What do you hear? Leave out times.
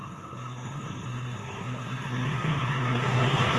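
Diesel locomotive hauling an express train, approaching at speed.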